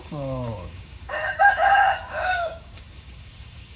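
A rooster crowing once: a single call of over a second that starts about a second in.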